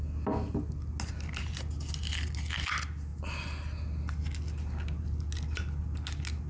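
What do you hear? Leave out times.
Tableware handling at a table: a drinking glass lifted and set down.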